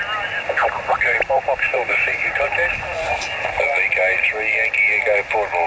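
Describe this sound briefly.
Single-sideband voice signals on the 14 MHz (20 m) band, heard through the small speaker of a Yaesu FT-817 QRP transceiver. The voices sound thin and band-limited, and they slide in pitch as the dial is tuned across the band.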